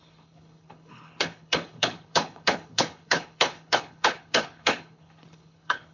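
Hammer driving a metal electrical staple into the end of a pine board. About a second in, a run of about a dozen quick, sharp taps, roughly three a second, then a short pause and two more taps near the end.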